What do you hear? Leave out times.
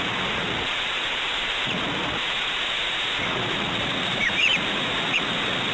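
Young chicks peeping.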